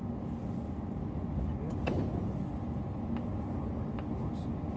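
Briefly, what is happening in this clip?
Interior running noise of a Class 345 electric train at speed: a steady rumble of wheels on rail under a steady electric hum, with occasional light clicks and one sharper knock late on.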